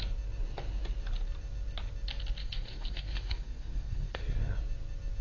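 Typing on a computer keyboard: a quick run of about nine keystrokes in the middle, with a few single clicks before and after it. A steady hum runs underneath.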